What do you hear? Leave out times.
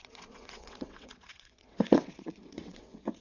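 Small plastic zip-lock bags crinkling faintly as they are pulled out of a hard plastic capsule, with a few light clicks.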